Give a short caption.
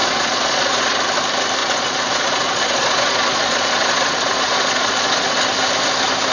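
Water-well drilling rig running steadily, with muddy water gushing out of the borehole. The noise stays even throughout, with a low steady hum under it.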